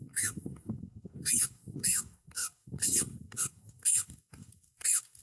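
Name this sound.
squeaky toy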